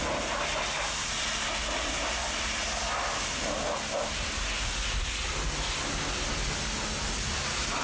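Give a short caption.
High-pressure washer jet spraying water against a car's body panels: a steady, loud hiss with a low steady hum underneath.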